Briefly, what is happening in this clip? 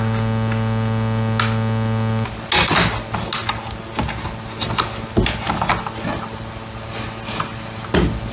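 A plastic-bottomed mechanical keyboard being handled and turned over.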